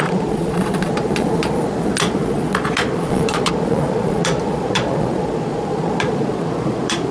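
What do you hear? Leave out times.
Irregular sharp clicks and light taps as thin wooden craft sticks and a hot glue gun are handled while the sticks are glued into a small frame, over a steady low hum.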